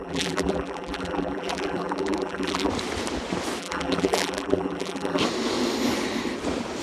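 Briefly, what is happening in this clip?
Crunching and rustling of footsteps through dry marsh grass, swelling and fading.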